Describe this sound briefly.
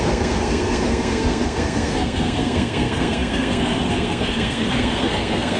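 Electric-hauled train of double-decker passenger coaches passing at speed.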